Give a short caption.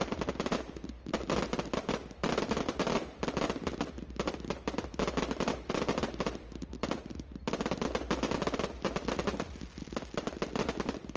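Fireworks finale barrage: aerial shells and rising comets launching and bursting in a rapid, continuous stream of overlapping bangs.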